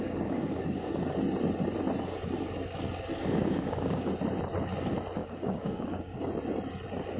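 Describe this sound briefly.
Steady low drone of a ship's engine under way, with wind buffeting the microphone.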